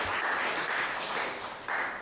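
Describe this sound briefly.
An audience applauding.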